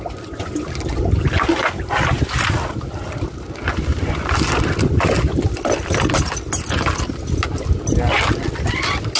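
Water splashing and dripping in irregular bursts around a small fishing boat, over a low rumble.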